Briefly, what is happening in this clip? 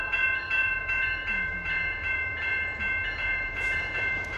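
Railway crossing bells ringing in rapid, even strokes while a Canadian Pacific diesel freight train sounds its air horn.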